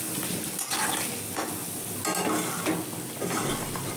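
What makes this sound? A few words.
frying food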